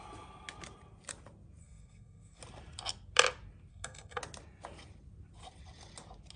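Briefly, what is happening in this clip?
Screws being taken out of a Colchester lathe's headstock top cover and set down on the metal cover: scattered light metallic clicks and scrapes.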